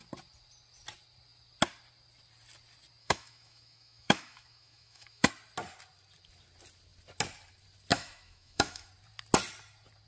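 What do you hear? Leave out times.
Firewood being chopped.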